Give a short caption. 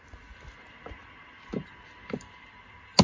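Kitchen knife cutting raw meat on a wooden cutting board: irregular sharp knocks of the blade against the board.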